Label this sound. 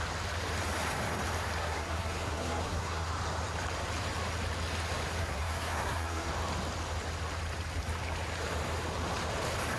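waves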